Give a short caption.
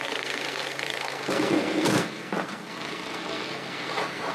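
Cabela's vibratory case tumbler running: a steady motor hum with the rattle and hiss of brass .223 casings churning in corncob media.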